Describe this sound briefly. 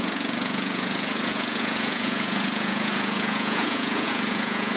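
Riding lawn mower's engine running loudly and steadily at a constant speed.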